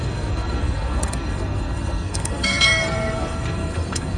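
Metal spatula clicking and scraping on a metal egg-bread mould plate, with one short metallic ring, about a second long, a little past halfway. A steady low hum of street traffic runs underneath.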